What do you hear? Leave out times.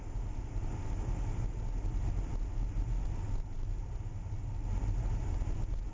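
Car driving slowly on snow-covered streets, heard from inside the cabin: a steady low rumble of engine and tyres.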